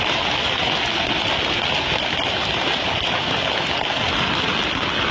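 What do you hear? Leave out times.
Steady rain falling, with many sharp ticks of drops striking nearby surfaces.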